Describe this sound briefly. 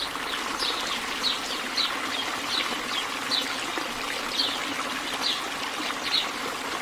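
Steady trickling, flowing stream water.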